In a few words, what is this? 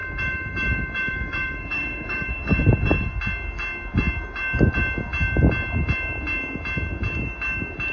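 crossing bell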